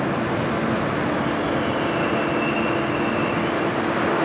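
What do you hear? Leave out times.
Rail-mounted container gantry crane working while it hoists a container.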